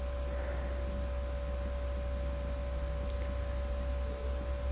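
Steady electrical hum with a constant hiss underneath: the background noise of the recording setup.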